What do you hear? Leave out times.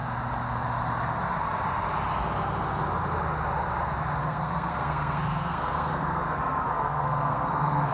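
Vehicle traffic on a rain-soaked highway: tyres hissing on wet pavement over a low engine hum.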